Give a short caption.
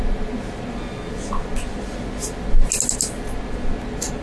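Scattered clicks of a computer keyboard and mouse.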